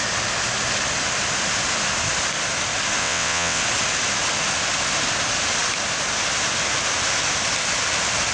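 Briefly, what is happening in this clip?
Large multi-jet fountain splashing steadily, its jets falling back into the basin.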